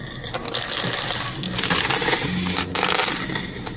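Pennies clinking and sliding against each other on a small coin pusher's playfield as the stepper-motor-driven pusher shoves them forward, with a few sharper clinks. A faint low hum from the stepper motor comes and goes underneath.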